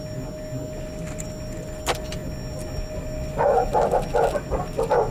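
A small screwdriver turning a tiny screw in a miniature engine's steel part, with metal handling noises: a single click, then a quick run of short scratchy clicks about two-thirds of the way in. A faint steady hum runs until the clicks begin.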